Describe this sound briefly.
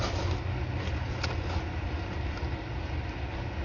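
Crinkling of a foil chip bag as a hand rummages in it, and crunching of chips being chewed, in scattered short crackles over a steady low hum.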